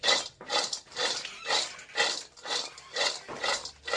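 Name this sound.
wok tossing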